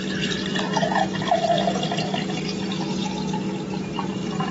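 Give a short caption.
Root beer poured from a glass bottle into a glass mug: bubbly splashing as the liquid lands and fills the mug.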